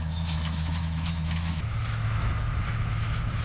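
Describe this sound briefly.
New Holland small square baler running behind its tractor: a dense mechanical clatter with many sharp clicks and knocks.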